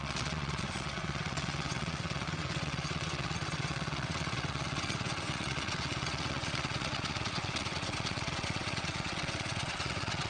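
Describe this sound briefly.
Neva MB-2 walk-behind tractor's single-cylinder petrol engine running steadily under load as it pulls a KKM-1 potato digger through the soil.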